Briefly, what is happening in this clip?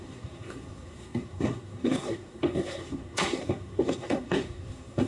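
A spatula stirring and scraping a thick onion-and-spice masala in a steel pot. It knocks against the pot's sides and bottom at irregular intervals.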